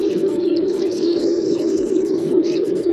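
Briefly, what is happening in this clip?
Small birds chirping here and there over a steady low hum.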